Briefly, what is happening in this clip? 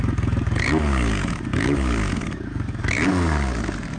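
Triumph Rocket III's 2.3-litre three-cylinder engine idling through an open-pipe polished stainless Extremeblaster exhaust.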